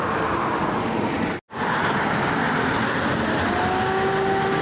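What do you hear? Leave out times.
Civil-defence air-raid siren sounding over the city, its wailing tone rising and falling.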